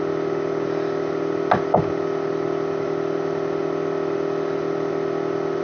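Two sharp computer-mouse clicks about one and a half seconds in, a quarter second apart, over a faint steady hum.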